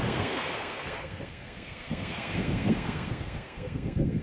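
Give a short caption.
Wind gusting across the microphone, rising and falling in uneven rumbles, over choppy lake waves washing in the shallows.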